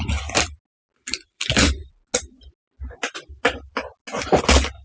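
Cardboard box being pulled and torn open by hand: a run of irregular cardboard rips, crackles and scrapes, the loudest about two seconds in.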